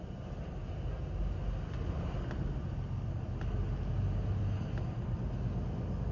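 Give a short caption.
Vehicle's engine and tyre noise heard from inside the cab while driving at about 30–37 km/h.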